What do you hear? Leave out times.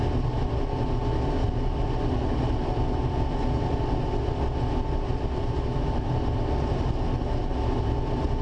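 Combine harvester running steadily while harvesting standing corn: a constant low machine rumble with a steady whine on top.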